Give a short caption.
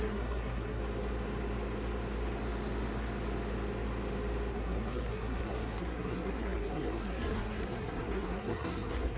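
Diesel farm machinery running steadily: a telehandler's engine heard from inside its cab, with a constant humming whine over a deep rumble.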